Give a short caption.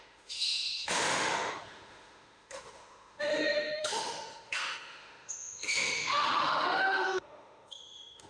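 Badminton rally in a large echoing hall.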